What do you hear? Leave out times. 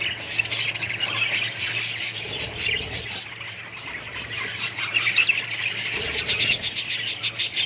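A flock of caged budgerigars chattering and chirping without pause, many birds at once in a dense, continuous warble.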